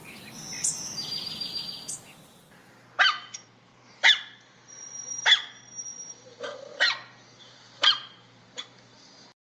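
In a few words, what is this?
puppy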